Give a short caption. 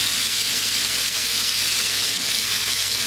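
Burger patties frying with a steady sizzle, plus a few light clicks and rattles from seasoning shakers.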